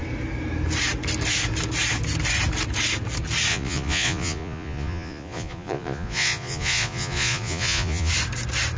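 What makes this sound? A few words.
spray bottle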